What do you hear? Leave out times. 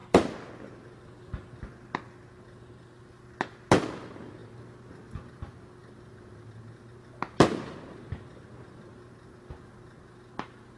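Fireworks display.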